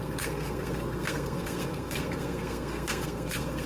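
A deck of cards being shuffled by hand: a few short, soft card clicks spaced about a second apart.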